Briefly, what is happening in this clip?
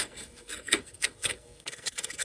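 A hand chisel paring wood off an acoustic guitar's neck heel, a quick run of small scraping clicks.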